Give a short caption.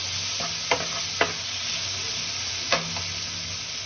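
Vegetables frying in hot oil in a pan, a steady sizzle, while being stirred with a spoon; four sharp clicks of the utensil against the pan break through it.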